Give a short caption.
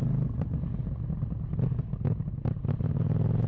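Motorcycle engine and exhaust heard from on the bike, the revs rising and falling through repeated gear changes.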